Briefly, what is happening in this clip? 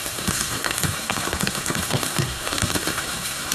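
Rain falling, with individual drops ticking sharply and irregularly over a soft hiss.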